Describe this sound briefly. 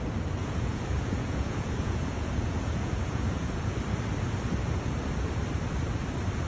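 Flash-flood water rushing down a dry creek bed: a steady, unbroken rushing noise with no letup.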